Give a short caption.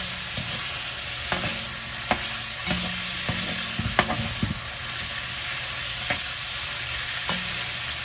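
Food sizzling steadily as it fries in oil in a pan.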